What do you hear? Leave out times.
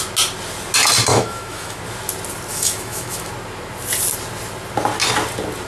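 Kitchen sounds of flour going into a ceramic mixing bowl. A few light clinks come first.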